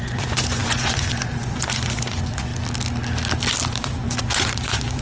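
Plastic bag crinkling as a rolled diamond-painting canvas is handled and pulled out of it: scattered sharp crackles, bunched around the middle and near the end, over a steady low hum.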